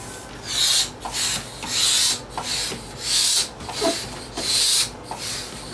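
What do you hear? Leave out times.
Rubber balloons being handled and bunched into a decoration.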